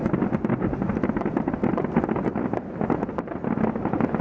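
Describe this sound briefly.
Aerial fireworks display: a dense, unbroken barrage of many bangs and crackling bursts that run together into a continuous rumble.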